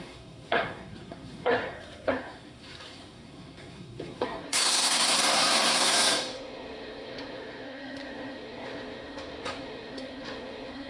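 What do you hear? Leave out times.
A few light metal clinks as a part is set in place.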